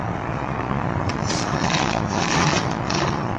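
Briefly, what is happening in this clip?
Plastic toy motorbike's wheels whirring and rattling against a wooden tabletop as it is pushed back and forth in short strokes.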